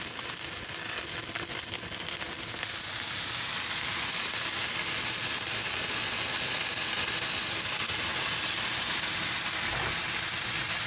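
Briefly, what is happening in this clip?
T-bone steak sizzling steadily as it sears in hot oil in a frying pan.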